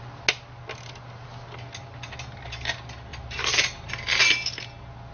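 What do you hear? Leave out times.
Ratchet wrench clicking in an even run as it backs off the nuts on the tie rods of a Nissan Leaf battery module stack's metal housing.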